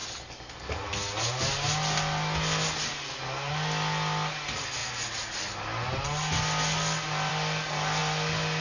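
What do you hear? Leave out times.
A metal hand scraper rasping against a wall in repeated strokes.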